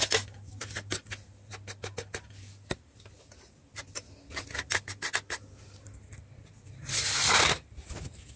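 Clicks and light rattles of an aluminium light stand being handled as its twist-lock leg collars are turned and tightened, with a louder rushing scrape lasting under a second about seven seconds in. A faint low hum runs underneath.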